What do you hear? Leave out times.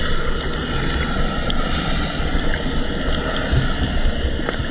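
Underwater sound picked up through a GoPro housing held in the sea: a steady wash of water noise and low rumble, with many faint scattered clicks.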